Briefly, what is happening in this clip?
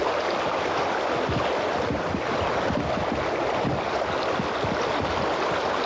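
Steady rush of flowing river water, with irregular low thumps.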